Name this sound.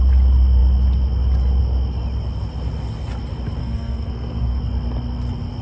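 cricket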